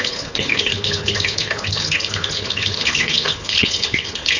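Whole spices (bay leaves, cinnamon, cumin seeds, cardamom) sizzling in hot oil in an enamelled cast-iron pot: a steady hiss with many small crackles and pops. This is the tempering stage, where whole spices are fried in oil until they crackle.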